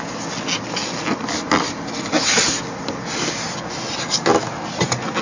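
Packing material scraping and rubbing in a cardboard box as the white top insert is lifted out: irregular scuffs and rustles, loudest in a hissy rub about two seconds in.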